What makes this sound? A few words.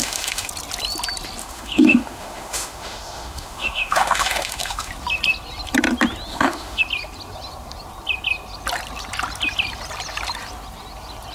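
water splashing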